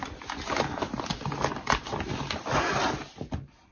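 Rustling and crinkling of a cross-stitch kit's packaging being opened by hand, with many light clicks and taps; it dies away shortly before the end.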